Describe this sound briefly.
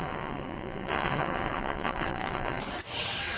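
Racer 4 racing drones' motors and propellers whining, the pitch arching up and down.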